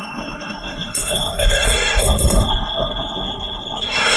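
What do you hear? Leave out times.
Small tools knocking and clicking on a workbench.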